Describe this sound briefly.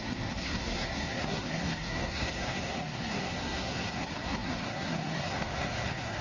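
John Deere 7700 Turbo combine's turbocharged diesel engine running steadily under load while harvesting canola, with the header and threshing machinery turning. A faint steady high whine runs over the engine's drone.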